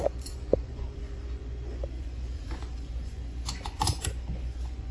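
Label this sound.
screws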